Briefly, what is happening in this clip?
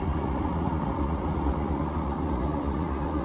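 Heavy-duty diesel tow-truck engines running steadily, a rotator wrecker holding a wrecked semi cab on its boom with a Mack truck alongside.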